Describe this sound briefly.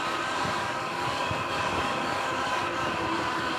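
Sur-Ron electric dirt bike's motor and drivetrain whining while riding, the whine's pitch drifting up and down with speed, with wind rumbling on the microphone.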